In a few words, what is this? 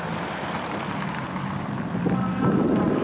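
car engine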